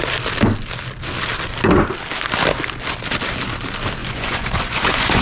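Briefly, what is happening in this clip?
Plastic packaging crinkling and rustling as an item is pulled out of and unwrapped from inflated plastic air-cushion wrap.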